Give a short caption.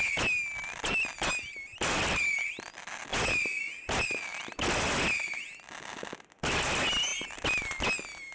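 Two Vulcan Saturn Missile 300-shot batteries firing together.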